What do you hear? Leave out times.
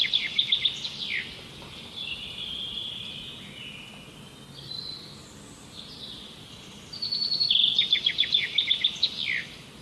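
A bird singing.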